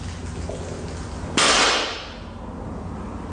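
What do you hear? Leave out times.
Loaded barbell with rubber bumper plates set down on a rubber floor mat between deadlift reps.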